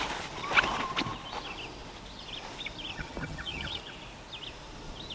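Small birds chirping in short, repeated phrases throughout, with a brief sharp sound about half a second in from a disc golf throw, the loudest moment.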